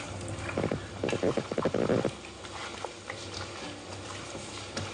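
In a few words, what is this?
hand mixing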